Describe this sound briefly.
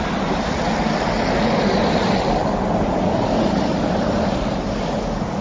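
Wind buffeting a phone's microphone outdoors: a steady, rumbling noise without any clear tone.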